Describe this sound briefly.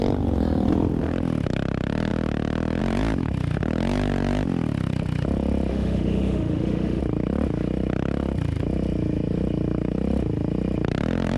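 Yamaha Raptor 700R quad's single-cylinder engine with an aftermarket exhaust, ridden hard on a rough trail: the revs climb and drop again and again through the gears, with clatter and rattling from the machine over the bumps.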